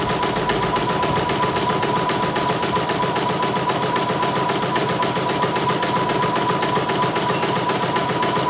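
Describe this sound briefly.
CNY E900 portable embroidery machine stitching out a design: the needle runs at a rapid, even rate as the hoop carriage steps the frame, over a steady motor hum.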